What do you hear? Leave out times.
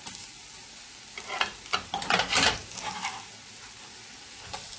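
Pancakes sizzling in hot oil in a frying pan, a steady hiss.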